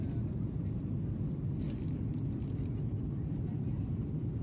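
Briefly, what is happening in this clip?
Steady airliner cabin drone from the engines and airflow in flight, a constant low rumble. A plastic snack wrapper crinkles faintly a couple of times.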